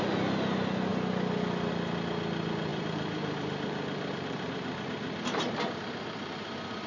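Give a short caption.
Diesel engine of a compact TYM tractor running, fading as the tractor moves off.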